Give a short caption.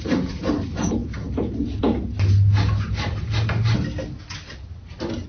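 A hand tool working on the bolts of a car's grille and front bumper: a series of irregular light clicks and scrapes of metal on metal.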